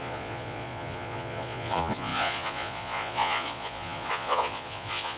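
A dry instant noodle block dropped into a stainless steel pot of boiling water about two seconds in, followed by the water bubbling and crackling around it, over a faint steady hum.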